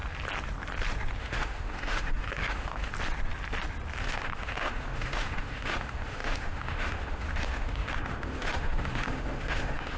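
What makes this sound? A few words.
footsteps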